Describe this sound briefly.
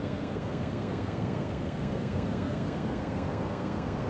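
Mountain stream in flood after heavy rain, a muddy torrent rushing and churning over rocks in a steady, loud wash of water noise.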